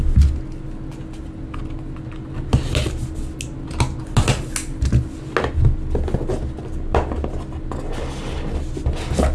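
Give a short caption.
Light, irregular taps, clicks and rustles of a cardboard trading-card hobby box being handled and opened, its lid lifted off to get at the cards.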